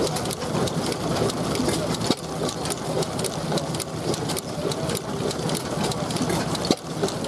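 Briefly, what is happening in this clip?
1906 Fairbanks Morse 2 hp stationary engine with low-tension friction-drive ignition running: a steady rapid mechanical clatter.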